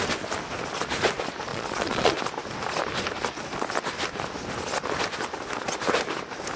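Footsteps of a person walking on a tarmac pavement at a steady pace, with a soft noise in between.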